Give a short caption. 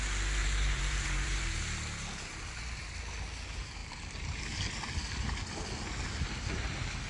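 Wind rushing over a phone's microphone.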